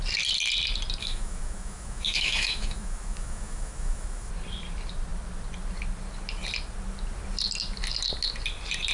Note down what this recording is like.
Playing with a rain nut bracelet, Recorded with a Tascam DR 40